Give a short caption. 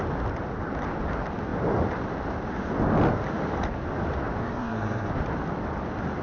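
Wind rushing over the onboard camera's microphone on a descending Apogee Aspire model rocket: a loud, steady rushing noise.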